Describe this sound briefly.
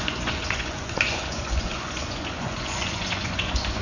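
Hot oil sizzling and crackling in a deep fry, with irregular small pops throughout, like pork cutlets frying. A faint steady hum lies under it.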